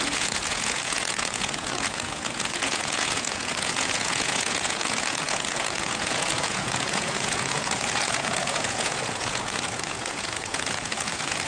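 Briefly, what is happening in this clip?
Steady rain, an even hiss thick with sharp ticks of individual drops.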